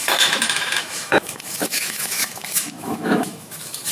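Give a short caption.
Tableware and a glass beer bottle clinking and knocking on a wooden table.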